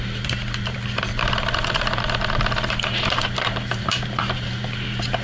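Handling noise from a plastic compact film camera: a few small clicks, then about two seconds of rapid clicking and rattling, then several more separate clicks.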